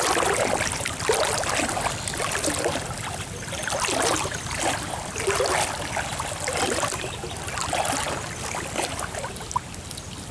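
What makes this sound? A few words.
wading water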